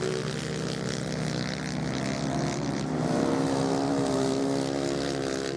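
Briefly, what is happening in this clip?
Racing motorcycle engines, several bikes lapping a track, revving up and dropping back again and again as they slide through the turns.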